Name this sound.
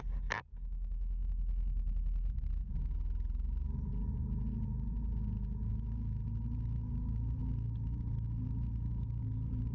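ATV engine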